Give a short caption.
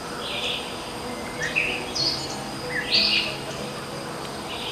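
Woodland ambience: birds chirping in many short calls scattered throughout, over a steady high-pitched insect drone.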